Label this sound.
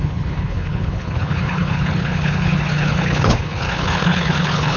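diesel engine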